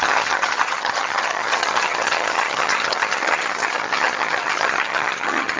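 Audience applauding, many hands clapping in a steady, dense crackle.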